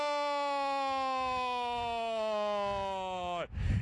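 A Spanish-language football commentator's long drawn-out goal cry, one held "gooool" that slowly falls in pitch and breaks off shortly before the end.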